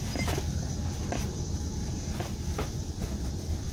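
A bath towel being handled and shaped by hand on a bed: soft cloth rustling with a handful of light taps, over a low steady hum.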